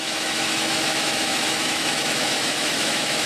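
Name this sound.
fuel injector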